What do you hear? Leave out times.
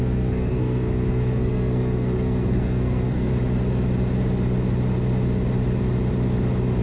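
Single-engine light aircraft's piston engine and propeller running steadily in cruise flight, a loud constant drone heard inside the cabin.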